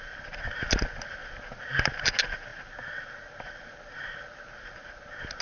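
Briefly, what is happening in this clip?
Mountain bike ridden over a rough dirt trail, heard from a bike-mounted camera: irregular knocks and rattles as the bike hits bumps, over a steady high whine.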